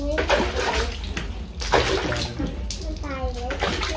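Water splashing and sloshing in a bucket as wet sandpaper is dipped and rinsed during wet sanding of a headlight, with a voice talking over it.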